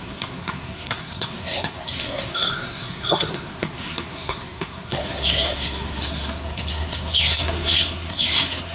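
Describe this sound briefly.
Chickens and Australian brush-turkeys pecking at grain scattered on hard ground: frequent sharp taps.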